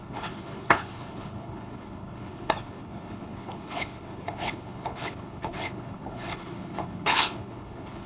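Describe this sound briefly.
Global G55 stainless steel chef's knife chopping tomato on a wooden cutting board.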